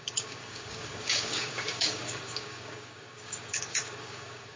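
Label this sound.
computer clicks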